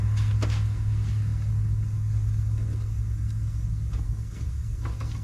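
A steady low hum, with a few light clicks of parts being handled: one about half a second in and a couple near the end.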